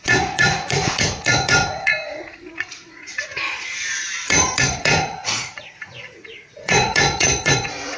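Hammer tapping a screwdriver against the steel lock tabs on a Honda CD70's rear sprocket bolts to bend them straight so the nuts can be loosened. The strikes come in three quick runs of about four to eight each, and each strike leaves a ringing metallic tone.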